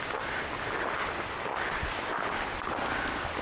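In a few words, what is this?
footsteps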